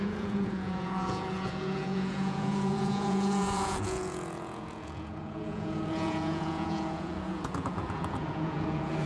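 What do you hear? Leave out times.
Front-wheel-drive race cars lapping a short oval. Several engines rev up and down as the cars pass.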